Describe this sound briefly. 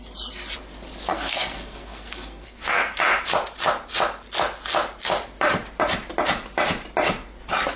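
Chef's knife chopping green onion stalks on a wooden cutting board. A few soft cuts come first.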